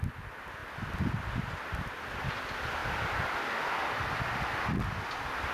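Strong gusty wind buffeting the camera's microphone in uneven low thumps, the sharpest about five seconds in, over a rush of wind through the trees that swells in the middle.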